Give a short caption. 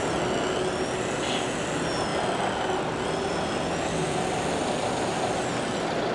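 1/14-scale radio-controlled model trucks and machines running, their electric drives whining and their sound units giving truck engine and air-brake noises, in a steady din of hall noise.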